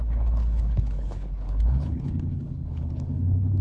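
Low, steady rumble of a car heard from inside the cabin, its pitch shifting about halfway through.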